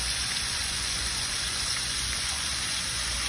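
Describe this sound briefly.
Steady hiss of water from a pond fountain's spray falling back onto the pond, with an uneven low rumble underneath.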